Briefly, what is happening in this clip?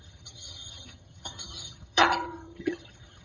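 Hand stirring and turning damp puffed rice in a plastic tub, a soft rustling of the grains.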